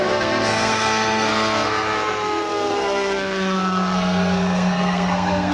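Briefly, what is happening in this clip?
Engine and propeller of a 41%-scale Krill Extra 330SC model aerobatic plane running in flight. The engine note is steady.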